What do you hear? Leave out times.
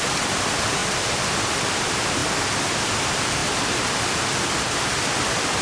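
Steady, even hiss of noise with no distinct events in it.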